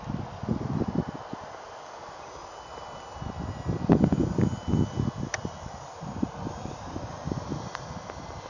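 Gusty wind buffeting a phone microphone in irregular low rumbles, heaviest about three and a half to four and a half seconds in. Under it, a faint thin steady whine comes from the distant electric motor of a scale RC plane in flight.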